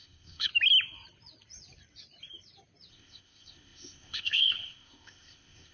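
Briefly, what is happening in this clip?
Sooty-headed bulbuls (kutilang) calling.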